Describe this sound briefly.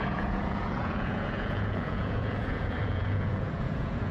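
An aircraft passing overhead.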